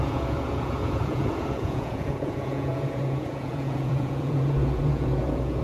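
Ceiling-concealed ducted air-conditioning unit and its supply blowers running, heard from inside the plenum box as a steady low hum of fan and rushing air.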